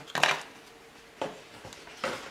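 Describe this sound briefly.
Plastic blister packaging and cardboard being handled while accessories are pulled out.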